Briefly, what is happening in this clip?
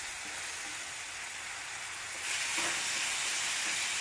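Mint leaves and dried red chillies sizzling as they fry in oil in a nonstick pan, with a few light spatula taps.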